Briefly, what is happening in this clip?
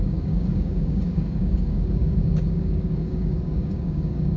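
Cabin noise of an Airbus A320-family jet taxiing: the engines run as a steady low rumble with a faint steady hum above it.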